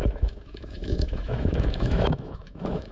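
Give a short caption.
Underwater sound picked up by a diver's camera: water rushing and gurgling against the housing, with irregular clicks and knocks from the diver's movement.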